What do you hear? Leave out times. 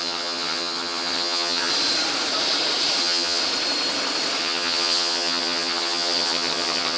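Bell 206 JetRanger helicopter's Allison 250 turboshaft running up on the ground with its main rotor turning.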